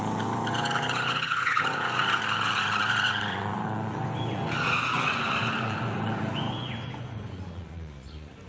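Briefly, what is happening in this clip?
Subaru Impreza rally car's flat-four engine revving hard, its pitch climbing and falling again and again through gear changes and braking, with tyres squealing through the turns.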